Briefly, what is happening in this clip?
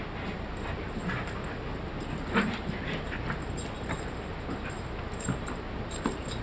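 A dachshund and a French bulldog play-wrestling: scattered short dog vocalisations, whimpers and yips, mixed with brief scuffling clicks and knocks at irregular moments.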